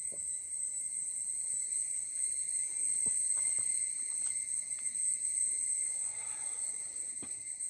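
Steady, high-pitched shrilling of an insect chorus, unbroken throughout, with a few faint ticks.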